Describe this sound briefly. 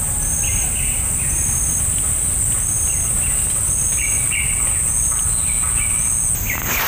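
Forest insects buzzing in a steady high-pitched drone.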